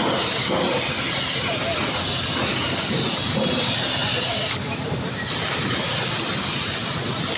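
Compressed-air gravity-feed paint spray gun hissing steadily as it sprays paint. The spray cuts off about four and a half seconds in for under a second, then starts again.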